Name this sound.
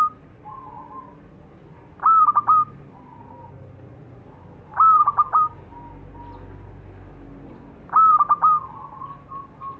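zebra dove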